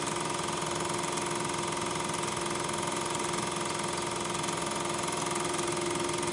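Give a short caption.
Steady machine whir with a constant whine and hiss, unchanged from start to finish and deaf to the picture cuts. This is the running noise of the film-transfer equipment on a silent 8mm film, not the trains on screen.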